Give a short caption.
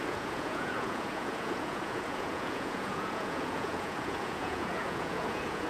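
Shallow stream water rushing steadily over a low rocky step, a continuous splashing rush.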